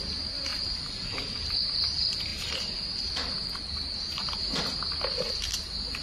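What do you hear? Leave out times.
Steady, high-pitched chirring of insects such as crickets, unbroken throughout, with scattered faint clicks and taps.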